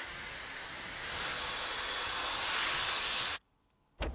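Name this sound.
vacuum cleaner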